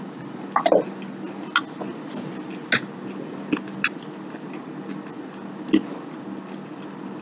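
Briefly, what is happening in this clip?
Chewing a mouthful of fried beef liver.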